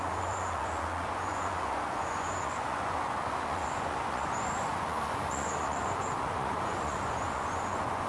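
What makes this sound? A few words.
train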